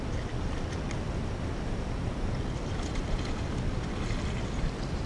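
A hooked fish splashing at the surface beside a kayak, and a landing net dipped into the water to scoop it, with scattered sharp splashes near the start and again in the middle. Under it runs a steady low rumble.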